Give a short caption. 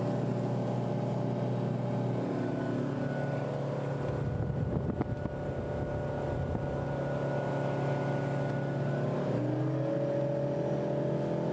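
Engine of a Reinell 200 LSE runabout running steadily at high revs under way, with water and hull noise.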